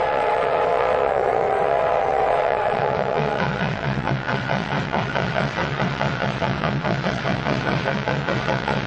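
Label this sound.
steam locomotive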